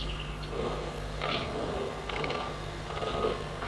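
Rough, low animal calls, most likely fallow deer, coming in about a second in and going on irregularly. Small bird chirps sound near the start, over a steady low hum.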